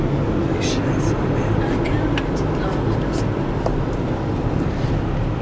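Hyundai Accent's engine and tyre noise heard from inside the cabin, a steady low drone as the car climbs a steep mountain road under load, with a few faint ticks.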